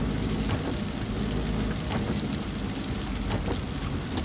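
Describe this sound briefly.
Heavy rain falling on a moving car's roof and windshield, heard from inside the cabin, with many sharp taps of single drops over a steady hiss. A low hum of the engine and tyres on the wet road runs underneath.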